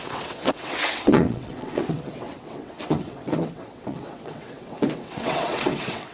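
Irregular wooden knocks and scraping as a steamed oak rib is pressed down against the planking of a clinker dinghy hull and clamped at its top, the loudest knock about a second in.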